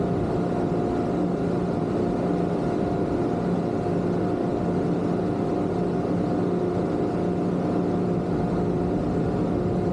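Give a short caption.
Twin Yamaha 250 outboard motors of a Kingfisher 3025 GFX boat running steadily under way: a constant engine drone with a steady hum of several held tones.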